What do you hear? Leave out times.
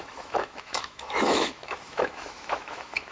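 A person eating close to the microphone: several loud slurps of noodles and broth, between wet chewing and biting, with chopsticks clicking against a bowl.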